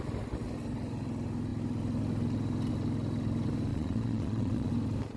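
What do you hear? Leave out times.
Harley-Davidson touring motorcycle's V-twin running steadily at cruising speed while its tyres hum over the open steel-grid deck of a bridge.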